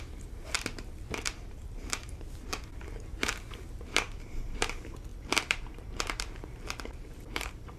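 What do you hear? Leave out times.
Mouth sounds of eating an edible hairbrush close to the microphone.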